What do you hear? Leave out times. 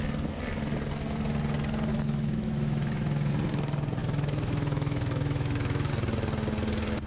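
Border Patrol helicopter flying low overhead, its rotor and engine beating steadily.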